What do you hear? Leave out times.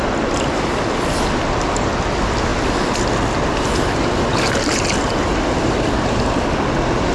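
Steady rushing of flowing river water mixed with wind on the microphone.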